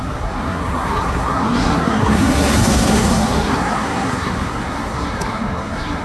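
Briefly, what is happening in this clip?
A car driving past close by on a road.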